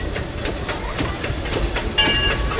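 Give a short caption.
Disneyland Railroad steam locomotive rolling in with a low rumble and steady clicking of its wheels.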